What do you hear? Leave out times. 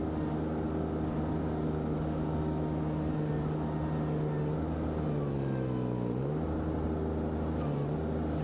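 Mini tracked skid steer's engine running steadily at working speed.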